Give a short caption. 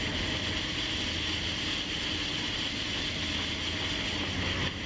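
Excavator-mounted hydraulic circular saw blade cutting into rock, with the excavator's engine running.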